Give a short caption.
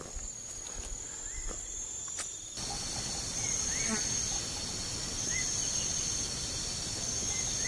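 Insects calling in the forest.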